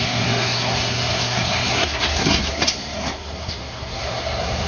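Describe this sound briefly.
Tormach AF50 bandsaw running, its blade sawing through thick 6061 aluminum bar over a steady motor hum.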